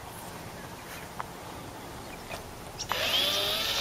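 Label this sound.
RC plane motor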